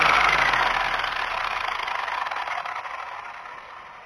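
Spektrum 4685 1250Kv brushless motor and drivetrain of an Arrma Limitless V2 RC car spinning down after a burst of throttle: a whir that fades steadily away, with a couple of light clicks near the end.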